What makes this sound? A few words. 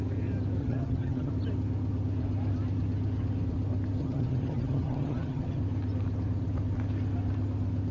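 engine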